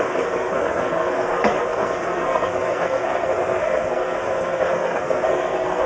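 A steady whirring background noise, with one short sharp click about one and a half seconds in.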